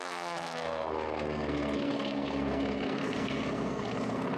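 Beech 18's twin radial engines and propellers at high power, their pitch falling over the first two seconds as the plane passes and pulls away, then settling into a steady drone.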